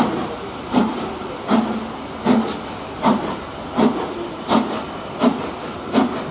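Four-cylinder LMS Coronation Pacific steam locomotive working slowly, its exhaust beats sharp and evenly spaced at about one every three-quarters of a second, about ten in all. Under them runs the steady rumble of the train's coaches rolling by.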